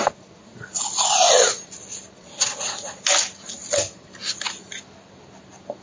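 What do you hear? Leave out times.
Handling sounds at a workbench: sharp clicks and taps of tools, wire and a plastic part being handled.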